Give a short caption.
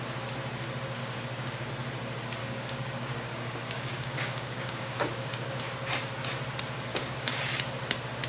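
Light, sharp taps of an ebru marbling brush being struck to sprinkle drops of yellow paint onto the marbling bath.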